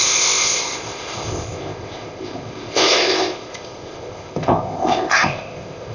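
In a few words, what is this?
kitchen sink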